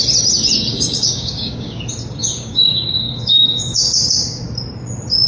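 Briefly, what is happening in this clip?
Songbird singing from a bird video played through a television's speakers: short bursts of varied chirps and trilled phrases with pauses between them.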